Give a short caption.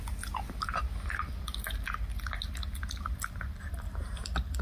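Boston terrier chewing on a bone-shaped treat: many small, irregular, faint clicks of teeth and mouth on the chew.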